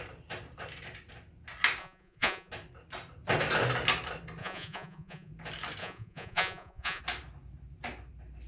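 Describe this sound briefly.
Irregular metal clicks and knocks of a hand wrench working on an NP231 transfer case, loosening the bolts to pull its cover.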